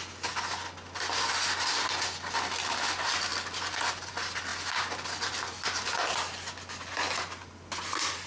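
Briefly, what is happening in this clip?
A sheet of printer paper rustling and crackling as it is rolled tightly into a cone by hand, in uneven bursts with a few sharp crackles.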